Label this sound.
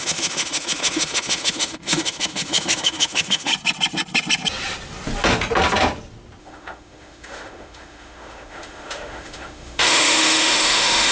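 saw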